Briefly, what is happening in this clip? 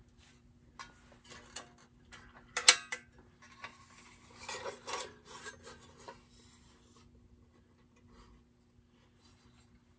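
A vintage Marx metal toy dump truck being turned over and handled: scattered clicks, light rubbing and small rattles of the metal body and wheels.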